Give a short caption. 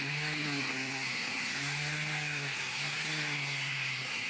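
Lada Niva's engine revving in about four rising and falling surges as the 4x4 crawls through a muddy stream and climbs out up the bank.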